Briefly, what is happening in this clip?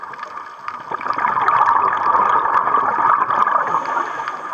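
Scuba diver's exhaled bubbles rushing from the regulator, heard underwater.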